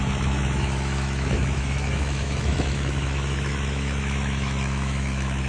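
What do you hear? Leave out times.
Two diesel tractor engines, a Swaraj and a John Deere, running hard under full load in a tractor tug of war.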